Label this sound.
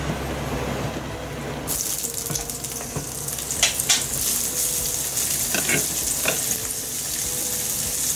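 frying food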